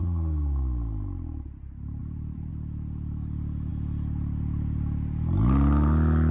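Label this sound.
car exhaust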